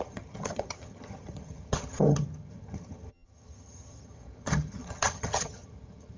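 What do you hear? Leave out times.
Clear plastic vacuum-sealer bag crinkling and rustling as it is handled, with a few sharp clicks and knocks at irregular intervals.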